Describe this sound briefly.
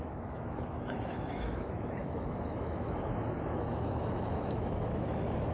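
Street traffic at an intersection.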